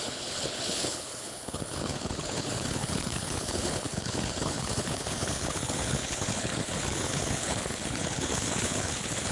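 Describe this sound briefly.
Consumer firework fountain spewing sparks.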